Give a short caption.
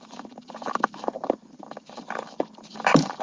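Hand wire strippers clicking and snipping on a bundle of electrical wires, with the wires rustling in between.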